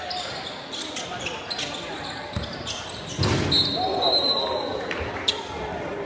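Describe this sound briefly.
Basketball bouncing on a gym's hardwood floor amid spectators talking and calling out, all echoing in the large hall.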